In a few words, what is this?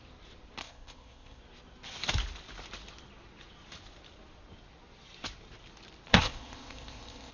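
bamboo shoots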